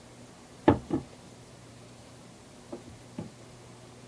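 Light knocks of objects set down or tapped on a work surface: two sharp ones close together about a second in, then two fainter ones a little later.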